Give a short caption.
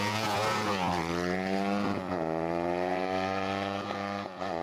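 Supermoto motorcycle engine being test-run after a gearing (sprocket) setup: revved in quick blips while standing.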